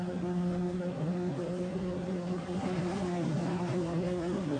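Bus engine running with a steady drone, heard inside the passenger cabin, over a hiss of road and rain noise that grows a little louder about halfway through.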